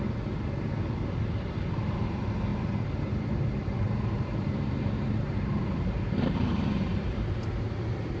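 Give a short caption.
Suzuki Boulevard M109R's 1783 cc V-twin engine running as the motorcycle rides around.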